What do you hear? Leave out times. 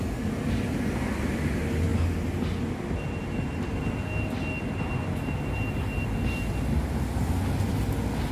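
Steady city road traffic: a continuous rumble of passing cars and other vehicles.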